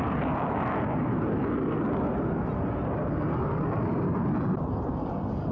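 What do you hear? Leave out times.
Loud, steady jet noise from a Mitsubishi F-2 fighter's single turbofan engine as it flies past.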